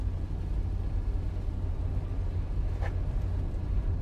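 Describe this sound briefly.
Car interior road noise while driving: a steady low rumble of engine and tyres.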